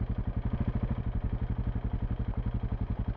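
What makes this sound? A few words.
motorcycle engine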